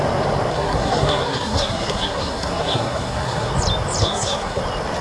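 Outdoor field ambience over open grassland: steady low wind noise on the microphone, with birds chirping in short high notes throughout and a quick run of rising calls about four seconds in.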